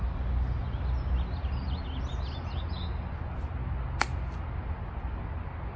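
A single sharp click of a golf iron striking the ball about four seconds in, over a steady low rumble, with faint bird chirps in the middle.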